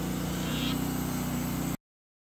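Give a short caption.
Wood-Mizer LX55 portable band sawmill running steadily, its engine droning evenly as the band blade saws eastern red cedar.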